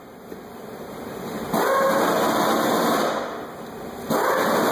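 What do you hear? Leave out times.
A 3/8-inch ratchet on an extension and spark plug socket clicking in repeated bursts as it is swung back and forth to loosen a spark plug.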